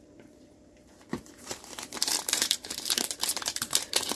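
Plastic trading-card pack wrapper crinkling as it is handled, starting about a second in and growing louder, a dense run of small crackles.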